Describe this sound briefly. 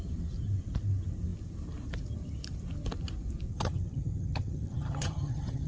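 Wind buffeting the microphone as a steady low rumble.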